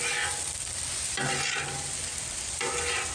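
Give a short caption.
Sliced steak and diced onions sizzling on a flat-top griddle.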